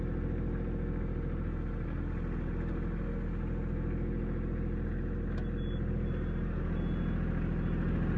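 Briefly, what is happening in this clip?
New Holland T1510 compact tractor's three-cylinder diesel engine running steadily.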